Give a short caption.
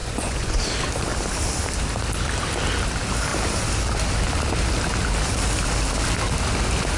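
Heavy rain pattering hard, with dense close drop ticks from rain striking the plastic bag over the camera, and a low rumble underneath; it gets gradually louder.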